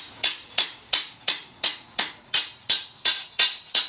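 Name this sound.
hammer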